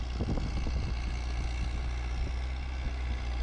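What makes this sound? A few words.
tractor engine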